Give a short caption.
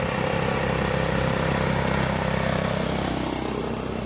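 Road traffic: engine rumble of passing vehicles that swells and fades several times, over continuous background noise with a few thin steady high-pitched tones.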